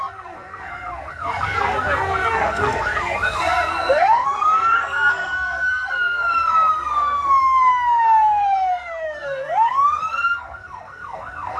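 Two police sirens sounding together: one on a fast yelp, about three quick rise-and-fall cycles a second, the other on a slow wail that climbs about four seconds in and then sinks gradually before climbing again near the end.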